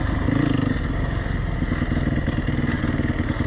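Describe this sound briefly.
Dirt bike engine running under the rider on a trail ride, its revs rising and falling several times as the throttle is worked.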